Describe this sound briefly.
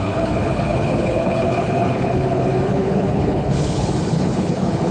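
Sotetsu 9000 series electric train departing an underground platform. Its traction motors whine, rising in pitch as it accelerates, over steady wheel-and-rail rumble.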